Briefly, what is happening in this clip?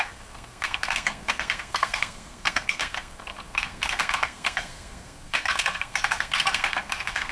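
Typing on a computer keyboard: quick runs of key clicks in about eight bursts, with short pauses between them.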